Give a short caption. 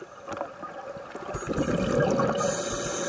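Scuba diver breathing through a regulator underwater.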